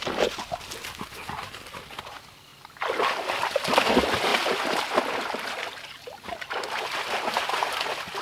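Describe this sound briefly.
A dog wading and splashing in a shallow creek, with water sloshing in loud spells.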